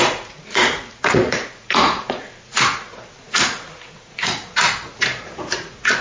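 Fingers poking and pressing a lump of thick clear slime, making a string of sharp sticky clicks and pops about two a second at uneven spacing, as the slime grips and lets go and air bubbles in it burst.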